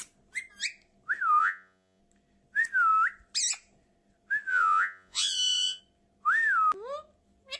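Indian ringneck parakeet whistling: four clear swooping whistles that dip and then rise, about one and a half seconds apart, with two harsher, buzzier calls between them and a few short chirps in the first second.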